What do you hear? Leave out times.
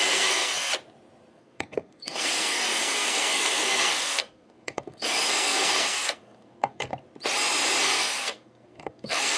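Cordless drill-driver spinning in repeated bursts, backing out screws: six or seven quick trigger blips.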